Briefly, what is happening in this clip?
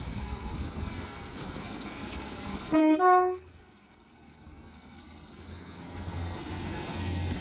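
British passenger trains sounding two-tone horns.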